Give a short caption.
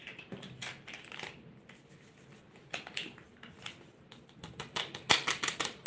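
Light taps, clicks and rustles of paper sachets of baking powder and vanilla being handled and emptied over a glass mixing bowl of flour.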